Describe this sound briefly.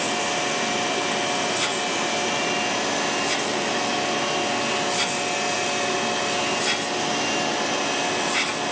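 Cam grinding machine running steadily, its grinding wheel regrinding the fuel pump lobe of a GM L8T camshaft with coolant pouring over it: a steady machine whine with several held tones over a hiss.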